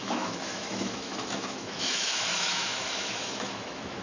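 Okra and shallots frying in oil with chilli powder in a steel kadai, stirred with a spoon. About two seconds in, water goes into the hot pan and it hisses loudly, then the hiss dies down.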